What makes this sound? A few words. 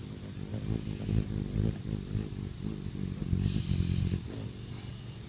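hummingbird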